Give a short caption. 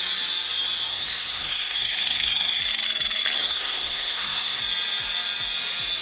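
A few light knocks.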